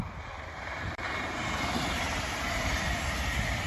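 CrossCountry Voyager diesel multiple unit passing close at speed: a rush of underfloor engine and wheel-on-rail noise that swells about a second in and holds steady as the carriages go by. Wind buffets the microphone near the start.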